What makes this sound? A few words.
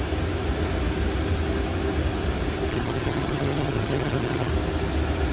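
spoon on glass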